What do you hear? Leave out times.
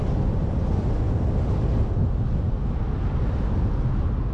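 Wind buffeting a camera microphone on a moving car, mixed with road and tyre noise.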